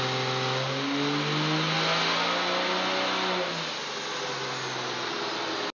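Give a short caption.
2006 Dodge Ram's 5.9 L Cummins diesel making a pull on a chassis dyno. The engine note climbs in steps while a high whine rises and holds.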